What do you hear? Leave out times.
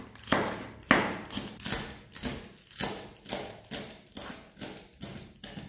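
Chef's knife shredding lettuce on a plastic cutting board.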